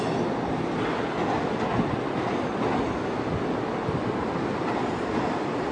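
EWS Class 67 diesel locomotive hauling Pullman coaches slowly over pointwork: a steady rumble of engine and wheels, with an occasional knock.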